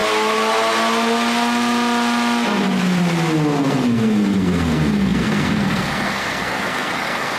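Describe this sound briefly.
Supercharged 2.4-litre four-cylinder engine of a 2012–2015 Honda Civic Si on a chassis dyno: it runs steadily at low revs.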